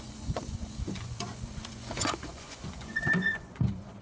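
Light metal clicks and taps of tongs and a steel charcoal grill, with a brief squeak a little after three seconds and a knock just before four as the grill lid is handled.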